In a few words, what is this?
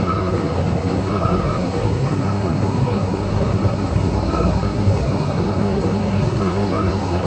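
construction vehicle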